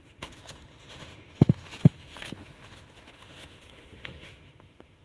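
Rustling and crackling of leaves, fibrous husks and dry litter as sprouted betel nut seedlings are handled and set down on the ground, with two sharp knocks about half a second apart a little over a second in.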